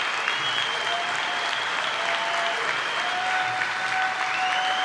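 A large audience applauding, dense and sustained, with a few long steady tones sounding above the clapping.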